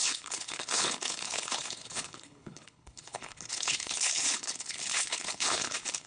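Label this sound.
card pack wrapper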